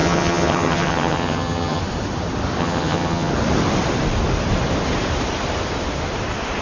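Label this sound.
ocean waves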